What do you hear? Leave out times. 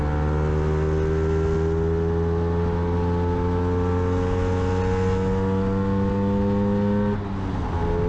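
Lambretta GP125 SIL scooter's single-cylinder two-stroke engine at full throttle, its pitch climbing as it accelerates.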